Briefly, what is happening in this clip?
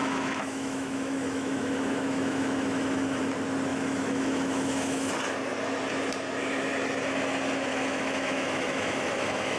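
Lux Intelligence canister vacuum cleaner running steadily, its hum shifting a few times.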